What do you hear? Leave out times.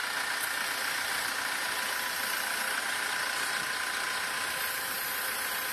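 Caterpillar 416E backhoe loader's diesel engine running steadily under work as the front loader bucket is raised and tipped into a dump truck.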